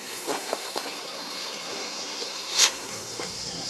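Lit fuse of a firework rocket burning just before launch: a faint steady hiss with a few small clicks and crackles in the first second, and one short, sharp spit of sparks about two-thirds of the way through.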